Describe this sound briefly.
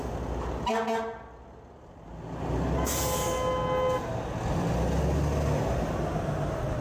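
Vehicle horns on a blocked street.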